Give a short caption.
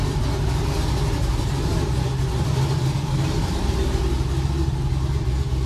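Twin-turbo LS V8 idling steadily just after start-up, heard from the driver's seat. It is running well now that a new 2.5-bar MAP sensor reads correctly.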